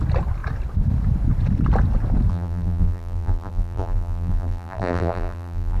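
Wind buffeting the microphone, a steady low rumble that rises and falls, with a few sharp clicks and knocks. The loudest knock comes just past four and a half seconds in.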